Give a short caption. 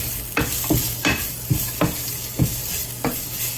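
Food stir-frying in a frying pan: carrots, pork belly and vegetables sizzling in oil, with a wooden spatula stirring and knocking against the pan.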